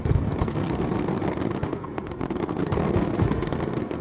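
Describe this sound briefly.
A Sanseverese-style ground firecracker battery going off: a dense, rapid string of bangs and cracks that run together.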